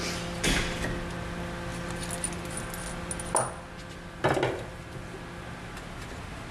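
Small metal clinks and knocks from handling a steel wood-marking stamp and its removable knurled steel handle on a workbench: a soft knock about half a second in, a run of light clinks, then one sharp ringing clink, the loudest, followed by two quick knocks.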